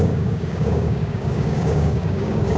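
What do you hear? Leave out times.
Lifted Ford pickup's engine revving hard as the truck churns through a mud pit, tyres throwing mud and water.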